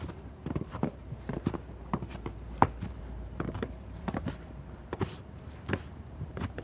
Snow: walk up Clemens Holzmeister Stiege and read the Trakl Poem "Am Mönchsberg"
Österreich, 9 December 2021, 11:30